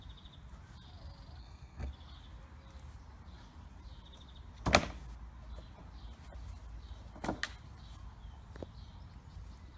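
Plastic sun lounger being handled and set down: a few short knocks, the loudest about four and a half seconds in as it comes down, and another about seven and a half seconds in as its backrest is moved.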